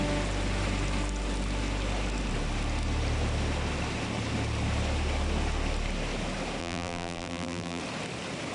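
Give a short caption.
Chicken drumsticks deep-frying in a pan of hot oil, a steady sizzle and bubble.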